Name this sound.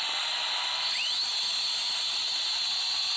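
bone saw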